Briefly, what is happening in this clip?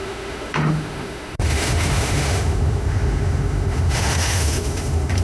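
Chicken pieces and frozen peas sizzling as they fry in an aluminium pot, stirred with a wooden spoon that scrapes and knocks against the pot in many quick clicks.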